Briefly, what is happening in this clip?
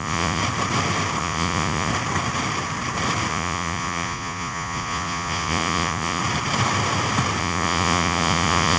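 Motorcycle engine running at a steady road speed, mixed with wind rushing over the microphone.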